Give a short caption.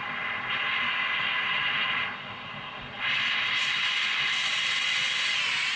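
Gas brazing torch flame hissing steadily while a joint on a refrigerator compressor is brazed with silver brazing rod.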